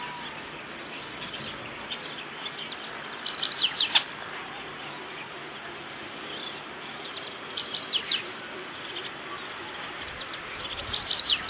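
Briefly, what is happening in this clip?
Small birds chirping.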